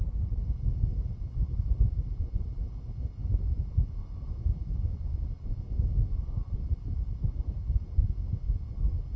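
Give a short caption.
Steady low rumble of microphone handling noise from a hand-held recording.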